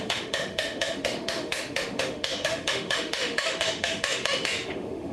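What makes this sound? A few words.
hammer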